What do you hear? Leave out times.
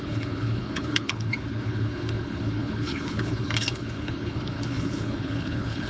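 Steady low hum of running shop equipment, with a few short metallic clicks and knocks of hand tools on the pump bracket and hose fittings.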